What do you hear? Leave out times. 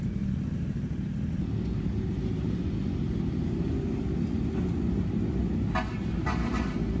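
Sport motorcycle engines running steadily.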